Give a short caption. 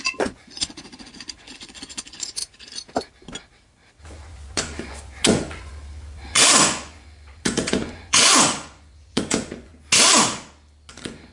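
Cordless drill-driver with a socket running in repeated short bursts, undoing the bolts of a small air compressor pump's cylinder head.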